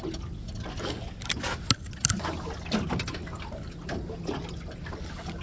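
Steady low rumble aboard a small boat at sea, with a few sharp clicks and knocks, the strongest about one and a half seconds in, as a spinning rod and reel are handled.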